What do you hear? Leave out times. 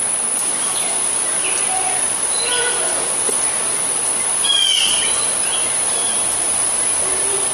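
Outdoor ambience: a steady high-pitched insect drone.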